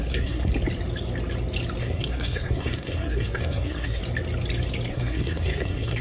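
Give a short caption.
Water dripping and trickling in an indoor turtle pond, with many small rapid drips over a low hum.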